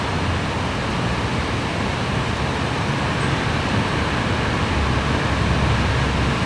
St Marys Graveyard, Oakley, UK - Napping in Graveyard
Crows and creaking trees during a windstorm while I napped, exhausted from a long bike ride, at a graveyard of a 14th century church.